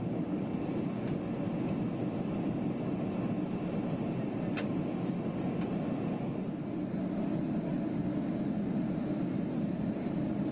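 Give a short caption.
Steady cabin noise of a jet airliner on its approach, its engines and the rushing air heard from inside the cabin at a window seat.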